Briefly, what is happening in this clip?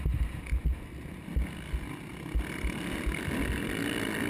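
Motocross dirt bike engine revving up and down again and again as the rider accelerates and backs off around the track, heard from a helmet-mounted camera, with low thumps and rumble on the microphone throughout.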